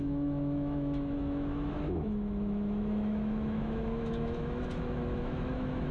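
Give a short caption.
Bentley Continental GT's engine under hard racing load.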